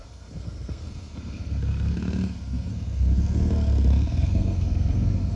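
Heavy diesel engine of earth-moving machinery working hard, its low rumble building about one and a half seconds in and staying loud.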